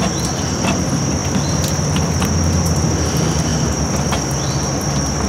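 Steady high-pitched drone of insects, with scattered faint clicks as the old brass city water inlet fitting is twisted by hand in the RV wall.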